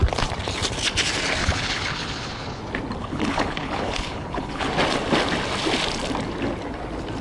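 Water splashing and sloshing in a hole in lake ice as a person hauls himself out onto the ice, with several sharp knocks and scrapes; the loudest come about half a second and half a second in.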